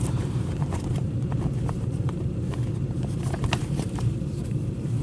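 Gloved hands rummaging in a cloth bag of cardboard cards and drawing one out: scattered, irregular soft clicks and rustling over a steady low hum.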